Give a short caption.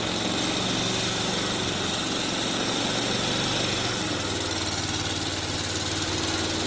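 Small petrol engine of a narrow long-tail-style boat running steadily under way, pushing the boat through the water.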